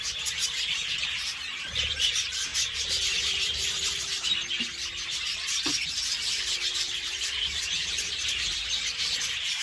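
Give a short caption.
A large flock of budgerigars chattering and warbling all at once: a dense, unbroken high twittering.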